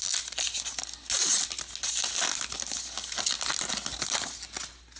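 Wrapper of a Topps Gypsy Queen baseball card pack torn open and crinkled by hand, in several short tearing bursts, loudest about one and a half and two and a half seconds in, then settling as the cards come out.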